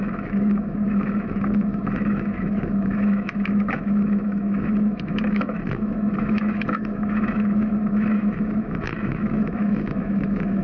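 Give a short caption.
A bicycle riding along a paved street: a steady hum whose pitch drifts slowly lower as the bike slows, with scattered ticks and rattles.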